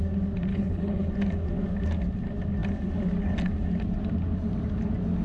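A steady motor-like drone with a low hum, with scattered light clicks and knocks over it.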